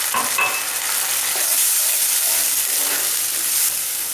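Matar paneer gravy of peas in tomato-onion masala, just thinned with water, sizzling in a non-stick kadai as it is stirred with a wooden spoon. Two sharp knocks come near the start, then the sizzling hiss grows louder for about two seconds and eases off near the end.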